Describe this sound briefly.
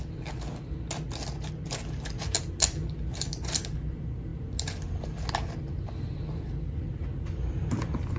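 Small items in a zippered cosmetic pouch clicking and rustling as a hand rummages through it: irregular light clicks and taps over a low steady hum.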